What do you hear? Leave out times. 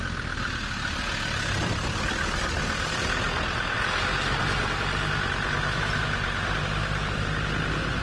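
Land Rover Series 1 running a swapped-in Td5 five-cylinder turbodiesel, driving off-road with the engine pulling steadily and growing louder as it comes close.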